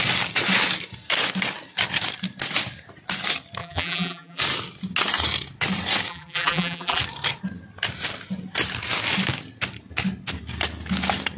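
Machete blade chopping and scraping into dry soil and leaf litter, digging. A rapid, irregular run of crunching strikes that thins out near the end.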